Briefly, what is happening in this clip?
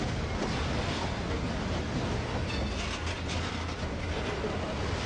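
Covered grain hopper cars of a freight train rolling past close by: a steady rumble of steel wheels on the rails with continual clickety-clack.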